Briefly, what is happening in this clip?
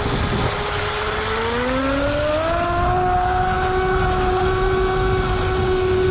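RC boat's electric outboard motor whining under throttle over the rush of water and spray.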